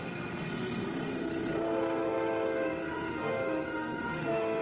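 Horn of an Amtrak California EMD F59PHI locomotive sounding a chord of several notes in long blasts, starting about a second in, as the train approaches a grade crossing. The low rumble of the moving train runs underneath.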